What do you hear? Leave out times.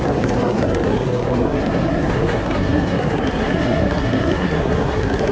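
Steady road and engine noise from a moving car, heard from inside the cabin.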